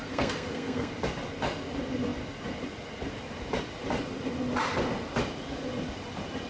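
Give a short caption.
JR East 209 series electric train running through, its GTO-VVVF inverter and traction motors giving a wavering tone under steady clickety-clack from the rail joints.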